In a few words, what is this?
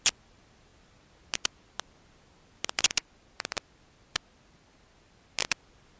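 clicks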